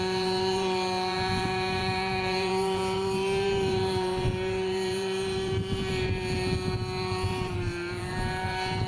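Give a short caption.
OS Engines 55AX two-stroke glow engine of a U Can Do 46 aerobatic RC plane running in flight with a steady pitch.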